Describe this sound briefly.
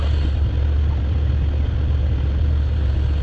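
Off-road vehicle engine idling, a low, even drone that holds steady throughout.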